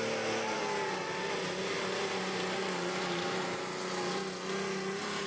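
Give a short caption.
Turbocharged Cummins inline-six diesel in a Dodge Ram pickup running at full throttle, pulling a sled under heavy load, with a high steady turbo whistle over the engine.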